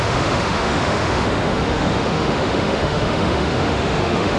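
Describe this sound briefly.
Waterfall.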